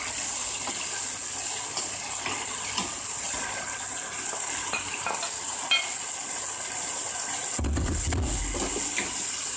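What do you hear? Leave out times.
Chicken, leek and pumpkin sizzling steadily in a hot frying pan as they are stir-fried, with small clicks and scrapes of the utensils against the pan.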